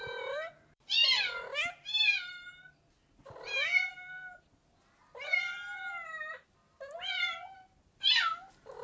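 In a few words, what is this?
cat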